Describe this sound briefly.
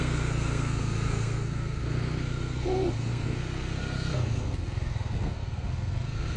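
Honda CB150X's single-cylinder engine running at low speed on an off-road ride across grass, its steady low rumble rising and falling with the throttle.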